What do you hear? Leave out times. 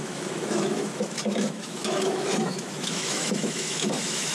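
Tongs and a spatula clicking and scraping on the grill grates as a barbecue-sauced spatchcock chicken is flipped over on a Char-Griller Gravity 980 charcoal grill.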